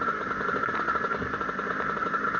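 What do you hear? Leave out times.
Two-stroke Kawasaki KX dirt bike engine running steadily.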